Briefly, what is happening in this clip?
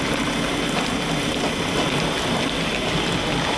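N-scale model train running on the track.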